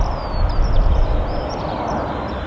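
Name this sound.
wind and birds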